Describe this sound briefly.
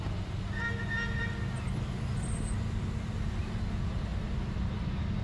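A large vehicle's engine running steadily close by.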